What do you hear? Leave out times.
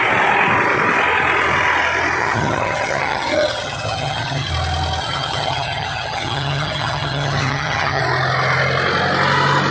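Farm tractor's diesel engine running steadily under load while working a tipping trolley, its note shifting several times.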